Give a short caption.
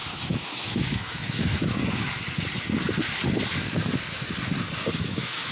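Water spraying hard from a garden hose nozzle onto soil, a steady hiss, with irregular low bumps and rumbles mixed in.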